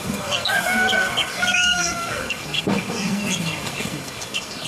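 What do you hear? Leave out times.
A flock of babblers calling as they feed: many short, sharp, squeaky chirps throughout.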